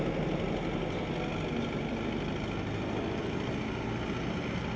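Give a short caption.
Backhoe loader's diesel engine running as it works.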